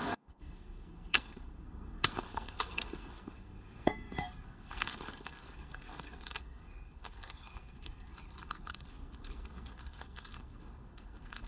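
A louder noise cuts off suddenly about half a second in. Then come scattered faint clicks and rustles of young guinea pigs being handled and shifting in a plastic tub.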